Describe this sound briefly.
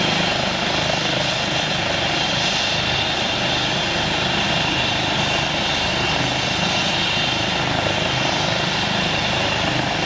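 Eurocopter EC135 trauma helicopter running steadily on the ground, its turbines and rotor giving an even rumble with a high whine on top.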